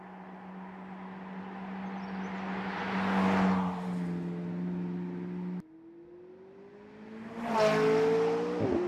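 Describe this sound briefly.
McLaren 675LT Spider's twin-turbo V8 approaching from far off.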